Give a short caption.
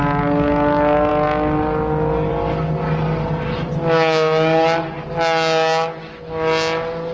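Modified Pitts Special aerobatic biplane's piston engine and propeller running hard through aerobatic manoeuvres, the engine note swinging up and down in pitch as power and airspeed change.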